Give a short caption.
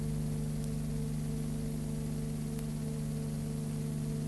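Steady electrical hum with tape hiss and no sound from the scene itself, typical of a transfer of silent Super 8 cine film.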